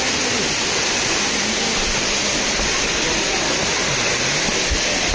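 Steady rushing noise of flowing stream water, even and hiss-like throughout, with a few soft footfalls on the path near the end.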